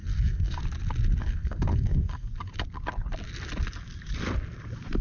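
Wind buffeting the microphone with a low rumble, over scattered small crunches and clicks of a dog's paws moving on loose rock and gravel.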